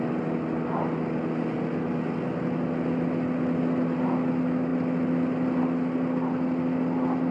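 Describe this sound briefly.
Car driving at highway speed heard from inside the cabin: a steady drone of engine and tyres on the road.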